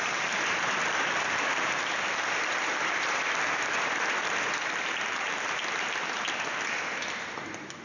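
Audience applauding steadily, fading away over the last second or so, with a few last separate claps.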